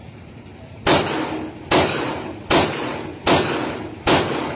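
Five shots from a '20 shot' pistol being test-fired, at an even pace just under a second apart, each followed by a short echoing decay.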